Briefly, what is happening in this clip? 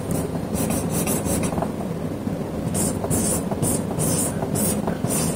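Whiteboard marker writing letters on a whiteboard: faint, short scratchy strokes in quick clusters with brief pauses between them.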